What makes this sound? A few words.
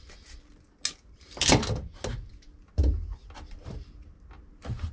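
hand tool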